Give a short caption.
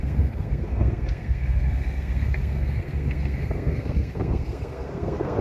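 Heavy diesel construction machinery running with a steady low rumble, with wind on the microphone.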